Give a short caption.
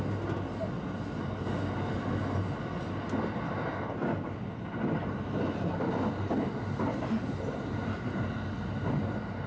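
Cabin running noise of a limited express electric train at speed: a steady rumble of wheels on rail with a low hum and scattered clicks from the track.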